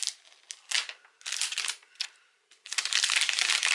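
Thin plastic shrink wrap being torn and peeled off a phone box, crinkling in short irregular bursts, then one long crinkling stretch in the last second as it is pulled free and crumpled in the hand.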